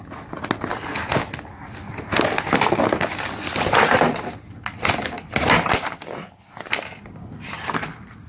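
Rustling and crinkling of a printed tote bag and paper leaflets being handled and unpacked, in irregular bursts with a few sharper crackles.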